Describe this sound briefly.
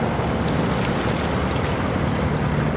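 Small waves lapping and washing up onto a sandy beach in a calm bay.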